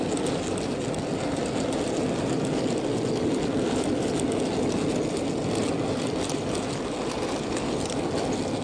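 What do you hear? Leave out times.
Model goods train running along the layout track: a steady rolling rumble of wheels on rails heard from on board the moving train, with faint scattered ticks.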